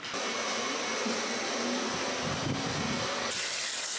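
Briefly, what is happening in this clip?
A steady rushing hiss from a hair-styling tool worked on a wig.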